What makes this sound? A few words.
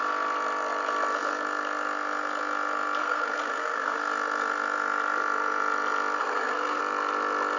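coffee machine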